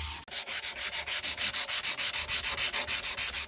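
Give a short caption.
Hand sanding of a steel cleaver blade with an abrasive sanding stick.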